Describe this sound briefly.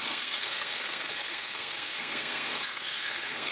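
Bench belt sander running steadily, its abrasive belt grinding a knife handle's wooden scales and steel tang in a continuous sanding noise that eases off briefly a few times as the piece is lifted off the belt.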